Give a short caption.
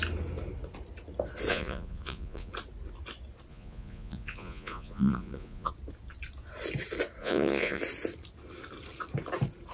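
Close-up eating sounds of a person chewing rice, curry and pork eaten by hand: many small wet chewing and lip-smacking clicks.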